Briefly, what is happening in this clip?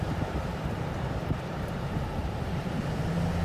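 Low, steady rumble of the Great Lakes freighter Edwin H. Gott's diesel engines as the ship passes close by, with wind buffeting the microphone and a few short thumps.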